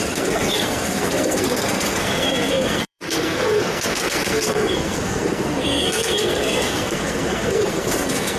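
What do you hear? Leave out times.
Several domestic pigeons cooing in a cage, the coos overlapping and repeating.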